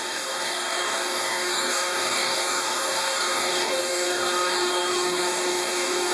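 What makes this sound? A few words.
robot vacuum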